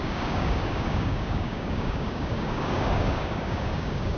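Ocean surf breaking and whitewater rushing around the shallows, with wind buffeting the microphone as a low rumble. The rush of water swells about three seconds in.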